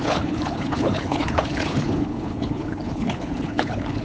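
Boat's outboard motor running steadily at trolling speed, with short splashes of water as a hooked chinook salmon thrashes at the surface beside the boat.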